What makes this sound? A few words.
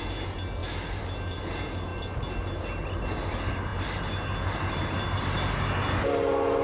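train horn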